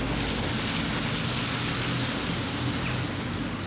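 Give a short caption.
Outdoor street ambience: a car passes on a wet road.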